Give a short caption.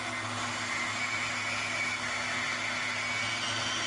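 Maxnc-10 benchtop CNC mill with its upgraded spindle motor running and an end mill cutting nylon: a steady machine whine.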